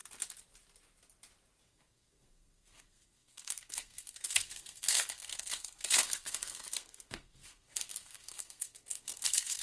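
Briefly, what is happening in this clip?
Foil wrappers of baseball card packs being torn open and crinkled by gloved hands, in irregular crackling bursts.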